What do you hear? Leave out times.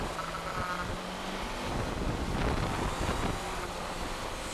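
Inline-four sport motorcycle engine running on the move, its pitch climbing as it accelerates and falling back between gears, under a constant rush of wind over the on-board camera.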